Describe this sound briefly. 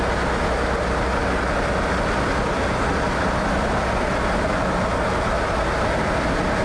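A vehicle driving at a steady speed: an unbroken drone of engine and road noise, heaviest in the low end, with faint steady tones and no change through the stretch.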